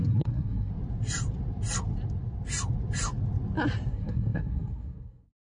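Steady low road rumble inside a moving car's cabin, with four short breathy sounds in the middle and a brief vocal sound about three and a half seconds in. The rumble fades out shortly before the end.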